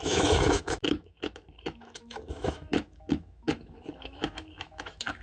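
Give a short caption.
Plastic lid being taken off a foam cup-ramen bowl.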